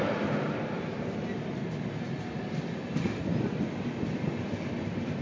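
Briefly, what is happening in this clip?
Moving passenger train heard from inside an air-conditioned coach: a steady running noise of the wheels on the track.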